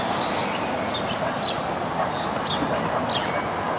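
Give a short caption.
Small birds chirping: short high chirps repeated irregularly, over a steady outdoor hiss.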